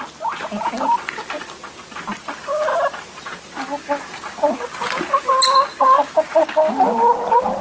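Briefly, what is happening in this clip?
Backyard hens clucking in scattered short bursts as they forage.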